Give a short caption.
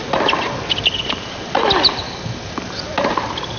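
Tennis rally on a hard court.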